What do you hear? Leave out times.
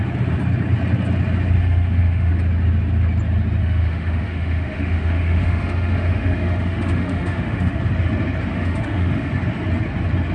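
Jeepney's diesel engine running under way, heard from the driver's seat, with a steady low drone over road and wind noise.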